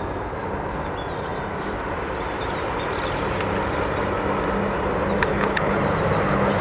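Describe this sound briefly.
Boeing 747-400's jet engines heard from a distance, a steady rushing roar that grows slowly louder.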